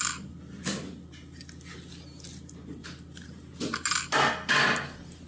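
Light clinks and short scrapes of a silicone basting brush against a ceramic bowl and the lobster shells while melted butter is brushed onto raw lobster tails, loudest as two quick scrapes about four seconds in, over a low steady room hum.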